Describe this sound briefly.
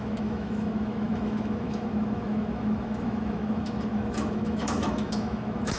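Sheet-metal floor-pan patch being fitted and tack-welded into a car floor: scattered metal knocks and clunks over a steady low hum.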